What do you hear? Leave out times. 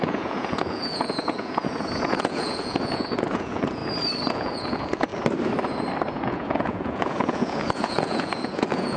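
Many fireworks going off at once at varying distances: a dense, continuous stream of bangs, pops and crackles.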